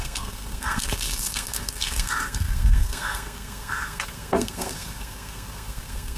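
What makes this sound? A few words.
bird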